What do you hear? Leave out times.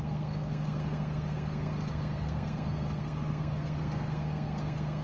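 Cabin noise inside a CAF Class 3000 diesel multiple unit on the move: a steady, unchanging drone with constant rushing noise, most of it from the train's air-conditioning unit.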